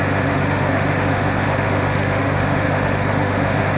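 A vehicle engine idling steadily, with an even low hum and a fine regular pulse.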